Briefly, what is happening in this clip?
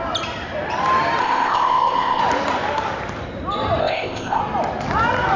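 Gym sound of a live basketball game: the ball bouncing, sneakers squeaking on the hardwood, and players and spectators shouting and calling out, echoing in a large hall.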